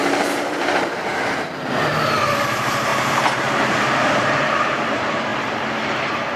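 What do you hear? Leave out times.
NJ Transit passenger train sounding its horn as it approaches the station.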